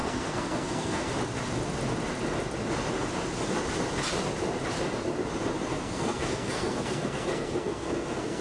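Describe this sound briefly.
A train of Budd R32 stainless-steel subway cars running past close by: a steady loud rumble of steel wheels on the rails, with irregular sharp clacks as the wheels cross rail joints.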